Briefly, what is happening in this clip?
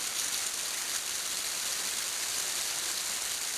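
Waterfall splashing onto rocks, a high hiss of falling water.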